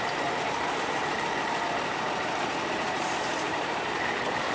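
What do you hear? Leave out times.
Tatra 815 8x8 truck's diesel engine running steadily at low speed as the truck crawls over the crest of a steep dirt bank.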